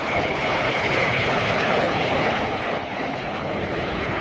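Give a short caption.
McDonnell Douglas MD-11 freighter's three jet engines at takeoff power.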